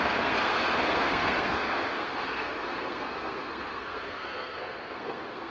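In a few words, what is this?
jet airliner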